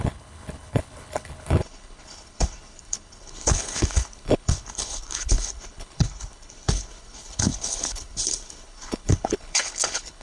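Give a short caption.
Shovel digging out a campfire pit: repeated sharp stabs and scrapes of the blade into ash and soil, with scoops tossed aside.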